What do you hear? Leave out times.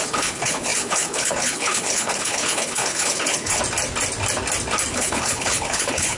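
Mechanical clock ticking, a fast and even train of light ticks.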